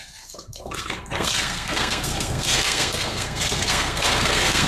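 Bible pages being turned, a run of crisp paper rustles that starts about a second in and goes on with many small crackles.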